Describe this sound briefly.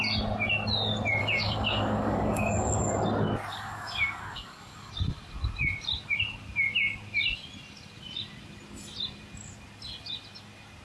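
Small birds calling in short, high chirps, over and over.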